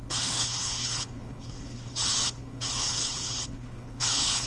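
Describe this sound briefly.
Pink noise from a phone's EVP ghost-hunting app, chopped into short bursts that switch between a loud and a softer level with brief gaps between them, a steady low hum underneath.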